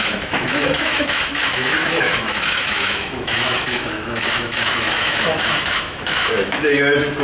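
Camera shutters clicking in rapid, irregular bursts as a group poses for photographs, over a murmur of voices in the room.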